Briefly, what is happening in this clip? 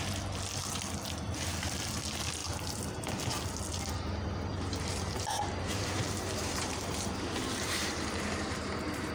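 A hand squishing and kneading a wet gram-flour pakora mixture with sliced onions in a bowl, a soft wet squelching over a steady low hum.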